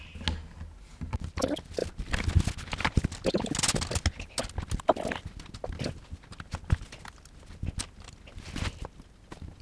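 Loose plastic Lego Technic pieces clicking and rattling as hands rummage through a tray of parts and fit pieces together, in a quick irregular run of clicks that is busiest in the first half and thins out later.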